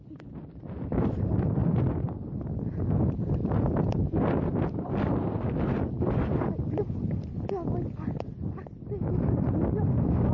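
Loud handling noise: jacket fabric rubbing and brushing over the camera's microphone as it is carried on the move, with some wind on the microphone.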